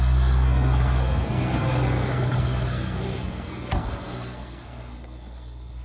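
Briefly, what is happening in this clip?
Electric tailgate motor of a 2016 Mercedes E-Class estate (S212) running as the tailgate powers open.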